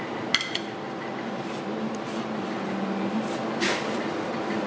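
A plate set down with a sharp clink about half a second in, then a knife rasping briefly through the crisp crust of deep-fried thick toast near the end, over a steady background hum.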